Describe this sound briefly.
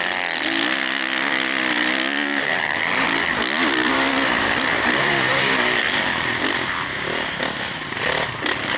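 Dirt bike engine at racing speed on a motocross track, heard from on board: it revs up in repeated rising sweeps and drops back when the throttle is closed, over a steady rush of hiss.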